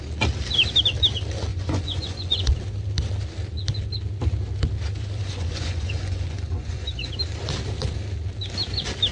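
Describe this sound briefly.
Two-week-old chicks (Cream Legbar, Buff Orpington, Black Sex Link and silkie chicks) peeping in quick runs of short high chirps.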